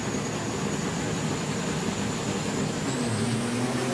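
Diesel engines of two semi trucks running loudly at a drag-race start line, with a steady high whistle. About three seconds in they rev up, the engine note and the whistle both rising in pitch.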